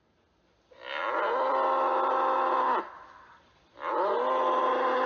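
Bull bellowing twice: two long, loud calls, each rising in pitch at the start and then held steady, with about a second's pause between them.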